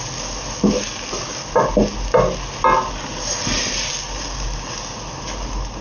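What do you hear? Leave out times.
Wooden spatula stirring boiled rice and mung beans through a metal cooking pot over a faint sizzle, scraping through the food. It knocks sharply against the pot several times.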